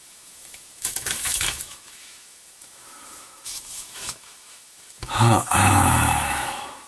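Plastic model-kit sprue frame rattling and scraping over paper as it is handled, in a few bursts with some small clicks, the loudest and longest starting about five seconds in and fading out.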